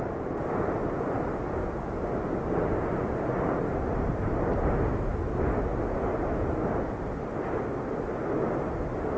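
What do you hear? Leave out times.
Lava fountains at an erupting fissure vent, spattering and bubbling in a continuous rushing noise, with a few brief louder bursts.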